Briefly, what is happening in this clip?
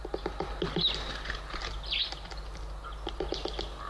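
Small songbirds calling and chirping on and off over a steady low hum.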